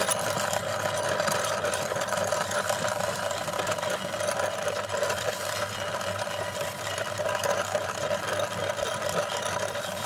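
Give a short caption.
Motor-driven meat grinder running steadily, grinding hard cookies into crumbs, with an even machine hum.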